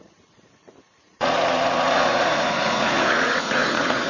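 Several small motocross bikes' engines revving together at the start gate, the revs rising and falling. The sound comes in abruptly about one and a half seconds in, after a quiet stretch.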